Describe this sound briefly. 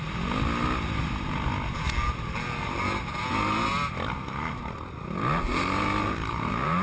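Honda CRF250R's single-cylinder four-stroke motocross engine, heard from a camera mounted on the bike, revving up and down again and again while racing.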